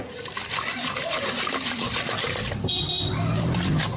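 Raw fish pieces being rubbed and tossed with coarse rock salt against the rough inside of an unglazed clay pot: a gritty scraping with many small irregular clicks, as the salt and pot wall scour off the leftover scales.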